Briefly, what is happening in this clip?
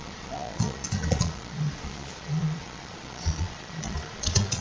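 Computer keyboard typing and mouse clicks in short bursts of sharp taps.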